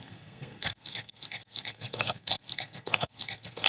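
Bubble gum being chewed, a big wad of it, in a mouth with metal braces: wet, sticky smacks and clicks, several a second, starting about a second in.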